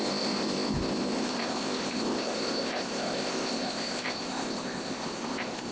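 Steady rushing roar of an underground MRT station, with a thin high whine held throughout and a few faint clicks.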